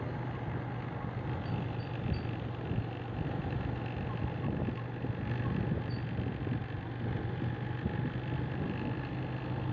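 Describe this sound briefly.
A motor vehicle's engine running steadily, a constant low hum under a wash of road noise.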